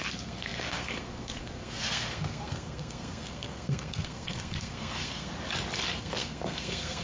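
Gloved hands spreading and pressing wet, seasoned radish kimchi filling onto salted napa cabbage leaves: irregular sticky squishes and rustles, with a few short clicks, one sharper about four seconds in.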